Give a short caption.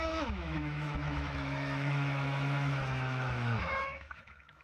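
WLtoys Arrow RC speedboat's electric motor, on a 3S LiPo, running hard with a steady high whine over rushing spray.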